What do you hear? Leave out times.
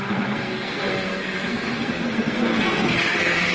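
Hornby Dublo Class 20 model diesel locomotive running round an OO gauge track loop, its small electric motor humming steadily.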